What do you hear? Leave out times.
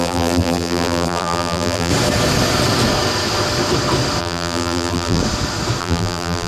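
Tram passing along a viaduct, running with irregular knocks from its wheels on the track.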